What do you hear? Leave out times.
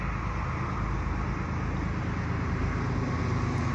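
CN GE ES44AC diesel-electric locomotive leading a double-stack container train as it approaches and draws alongside.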